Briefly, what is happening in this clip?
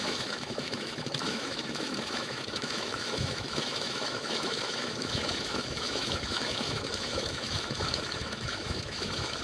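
Tap water gushing steadily from a hose pipe and splashing into a plastic tub of water.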